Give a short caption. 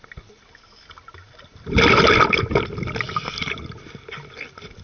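Scuba regulator exhaust bubbles heard underwater.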